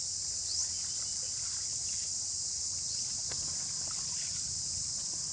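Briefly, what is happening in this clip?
Steady, high-pitched chorus of insects.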